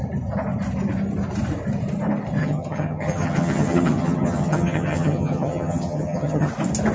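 Bus engine running steadily under way with road noise, heard from the driver's cab, with a few short rattles or clicks from the cabin.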